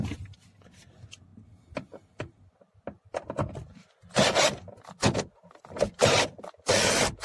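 A few light clicks of a socket and extension being handled, then a cordless drill-driver with a socket adapter run in about five short trigger bursts from about four seconds in, spinning out the door check strap's mounting bolt.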